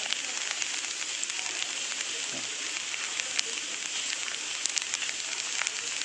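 Rain falling on the reservoir's water and concrete: a steady hiss of light rain with many small, scattered drop ticks.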